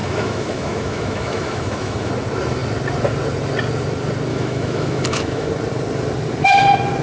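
Sugar-mill steam locomotive moving slowly away, with small motorcycles running past: a steady low rumble with a few faint clicks. Near the end comes one short, loud, high toot, the loudest sound.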